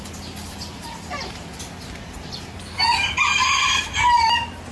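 A rooster crowing once, one drawn-out call starting about three seconds in and lasting about a second and a half, ending on a held note.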